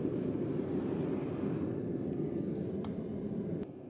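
Gas forge burner running with a steady low rumble; it drops to a quieter level near the end, with a few faint clicks.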